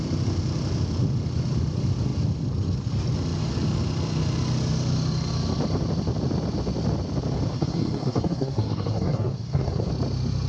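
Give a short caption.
Motorcycle engine of a tricycle (motorcycle with sidecar) running steadily on the move, heard from the sidecar, with road and wind noise.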